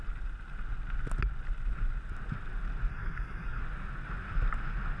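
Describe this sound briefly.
Mountain bike riding fast over a rocky gravel trail: tyres crunching on loose stones and a rapid run of irregular clattering knocks as the bike jolts over the bumps.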